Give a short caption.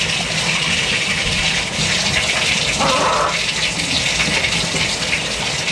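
Bathtub faucet running steadily, its stream splashing over a hen held under it to be washed.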